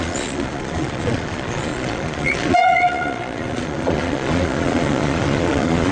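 SNCF BB 26000 electric locomotive giving one short horn toot about two and a half seconds in, over the steady noise of its intermodal freight wagons rolling past.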